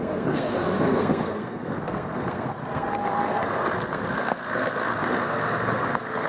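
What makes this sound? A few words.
diesel railcar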